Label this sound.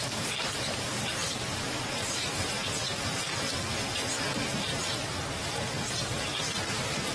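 lug cutter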